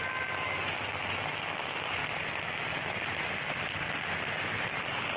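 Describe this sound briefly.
Heavy rain falling on a wet street and puddles: a dense, steady patter.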